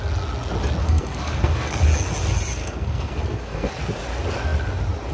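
Wind buffeting the microphone on a small boat at sea, a pulsing low rumble over the wash of the water. About one and a half seconds in there is a brief high-pitched whine lasting under a second.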